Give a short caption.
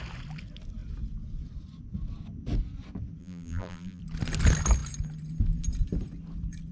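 A hooked largemouth bass splashing at the surface as it is reeled to the boat and brought aboard.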